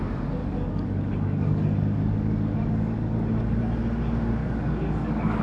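Car engine and road noise heard from inside the cabin while driving, a steady hum with a low engine drone that comes up about a second in.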